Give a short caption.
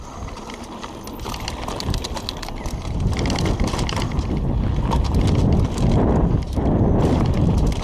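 Mountain bike riding fast down a loose dirt trail: wind buffeting the camera's microphone, with the tyres crunching and the bike rattling over rough ground.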